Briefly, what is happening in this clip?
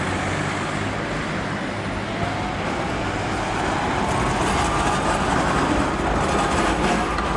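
Street traffic.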